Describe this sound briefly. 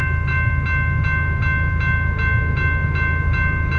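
Railroad crossing bell ringing in even, rapid strokes while a passenger train approaches.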